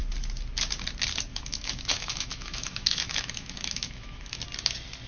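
Foil wrapper of a Panini Diamond Kings baseball card pack crinkling and tearing as it is worked open by hand, a quick run of crackles that is densest in the first half. The pack is not ripping cleanly on the seam, so it takes repeated pulling.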